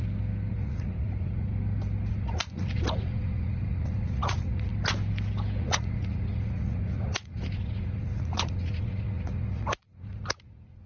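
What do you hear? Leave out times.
An 8-foot kip hide bullwhip in the Raiders style being cracked over and over.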